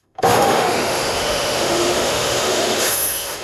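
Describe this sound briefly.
A few short knocks.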